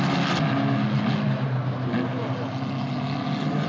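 Formula 4 single-seater race cars, Abarth 1.4-litre turbocharged four-cylinder engines, running at speed as a pack, a steady engine drone with several held engine notes. The sound changes abruptly about half a second in, losing its lowest part.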